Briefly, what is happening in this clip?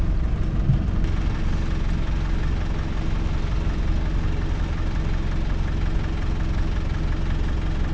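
Truck driving, its engine and road noise heard from inside the cab, in three short edited stretches. The first stretch is a rougher, crackling rumble.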